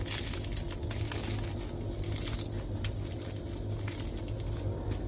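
Crisp, flaky crust of a freshly baked layered börek crackling and tearing as hands pull it apart, in many small scattered crackles. The crackling is the sign of crisp, flaking layers.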